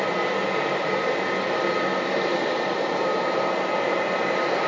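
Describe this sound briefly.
Airbus A320 jet engines running at taxi power as the airliner taxis.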